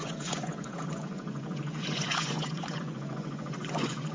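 Hands digging into the wet mud and water of a flooded rice paddy, squelching and splashing while reaching into a deep mud crab burrow, with a louder slosh about two seconds in.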